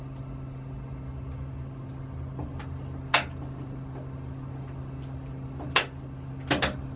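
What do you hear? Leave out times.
Metal lathe running with a steady hum, with a few sharp clicks.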